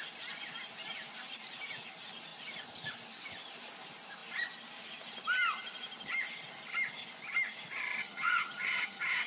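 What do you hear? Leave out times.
Hog deer calling: short, high-pitched, mewing calls that rise and fall, three louder ones spread across the stretch among fainter chirps, over a steady high-pitched drone.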